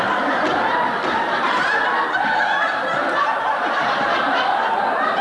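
An audience laughing and chuckling, many voices overlapping.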